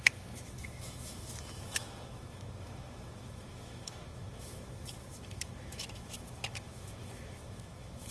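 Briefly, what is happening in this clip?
Plastic wiring connectors being pushed onto ignition coil packs, with scattered small clicks as each locking tab snaps over its notch on the coil to seat the connector.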